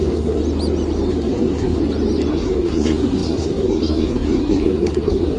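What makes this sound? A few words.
pigeon squab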